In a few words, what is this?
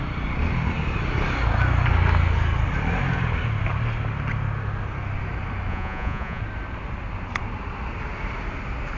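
traffic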